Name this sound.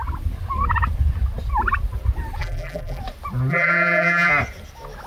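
turkey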